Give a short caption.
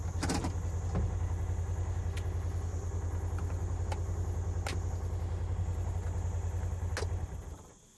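Vehicle engine running, heard from inside the cab as a loud, steady low hum whose note shifts a few times, with a few sharp knocks or rattles.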